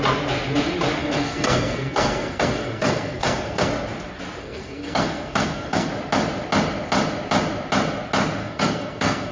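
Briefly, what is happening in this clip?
Hammer blows on the crushed front end of a car, sharp and evenly paced with a short ring after each.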